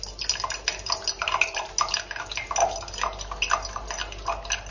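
Red wine vinegar poured from a plastic bottle into a glass jar of oil, splashing and glugging in a quick run of small bubbly blips, about three a second.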